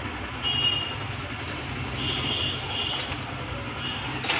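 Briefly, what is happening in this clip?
Road traffic rumbling steadily, with short vehicle-horn toots several times.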